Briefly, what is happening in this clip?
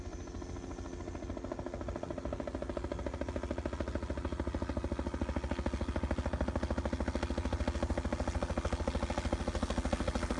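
Helicopter flying in to land, a steady hum from its engine and rotor that slowly falls in pitch.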